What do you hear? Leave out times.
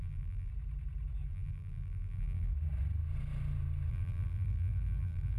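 Off-road vehicle engine idling with a steady low rumble.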